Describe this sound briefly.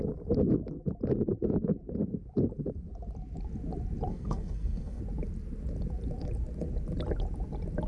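Stream water flowing around a submerged camera, heard underwater: a loud low rumble and gurgle.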